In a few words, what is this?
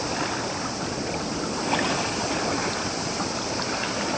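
waves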